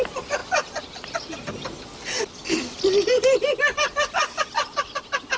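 Domestic fowl calling: scattered short calls, then from about three seconds in a quick, even run of short calls, about five a second.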